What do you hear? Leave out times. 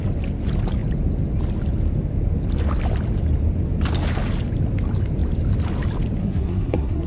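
Irregular splashing in shallow water as a hooked fish is fought and pulled in to the shore, over a steady low rumble.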